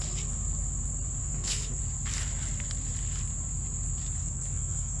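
Steady, high-pitched shrilling of an insect chorus, with a brief rustle of leaves about one and a half seconds in.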